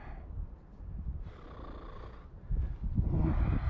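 Wind buffeting the microphone in gusts, stronger near the end, with a short breathy rush of air about halfway through.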